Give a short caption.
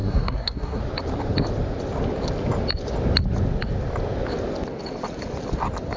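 Stone pestle knocking and grinding a wet seasoning paste in a stone mortar, a string of irregular sharp clicks, under loud wind buffeting the microphone.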